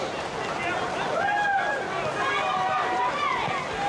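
Indistinct voices at a rugby league ground, one raised voice carrying over a steady background of stadium crowd noise.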